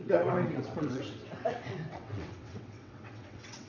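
A person's voice, short and unintelligible, in the first second or so, followed by faint clicks and rustling.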